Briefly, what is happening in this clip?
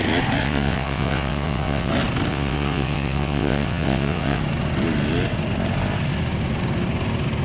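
Off-road vehicle engine running continuously while riding a trail, its pitch rising and falling with the throttle, with steady rumble and wind noise.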